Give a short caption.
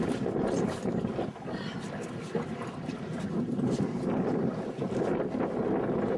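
Wind buffeting the microphone over water lapping against a small boat's hull at sea.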